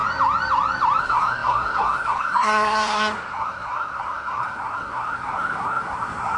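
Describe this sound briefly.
A fire engine's fast warbling yelp siren with short horn blasts.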